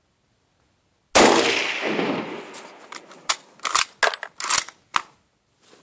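A scoped bolt-action hunting rifle fires once about a second in, the report trailing off in a long echo. Then the bolt is worked, a quick series of about six sharp metallic clacks.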